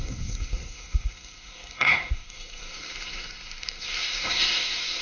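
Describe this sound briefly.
Whole seasoned trout sizzling on an electric contact grill, in stretches of steady hiss broken by two sharp clicks.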